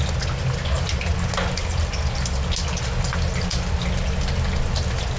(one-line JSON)
{"title": "Cdad. Jardin Lomas de Palomar, Buenos Aires, Argentina - rain in my garden", "date": "2016-07-02 18:08:00", "description": "I left my Zoom H2 under the eave for some minutes while rain was falling. There's a distant plane, some very weird-sounding dogs barking, some birds, and lots of drips and drops everywhere.", "latitude": "-34.59", "longitude": "-58.59", "altitude": "24", "timezone": "America/Argentina/Buenos_Aires"}